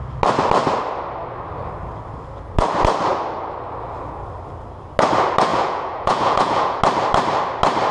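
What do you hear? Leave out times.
Pistol shots from a competition stage run.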